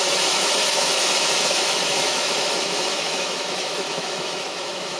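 Funke Silbertürme silver firework fountain burning, giving a steady spraying hiss of sparks that eases off slightly toward the end.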